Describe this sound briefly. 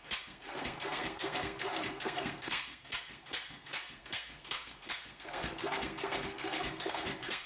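3½ hp Goold, Shapley & Muir hit-and-miss gas engine running, with a fast, steady clatter of its valve gear.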